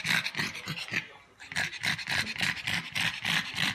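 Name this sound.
dog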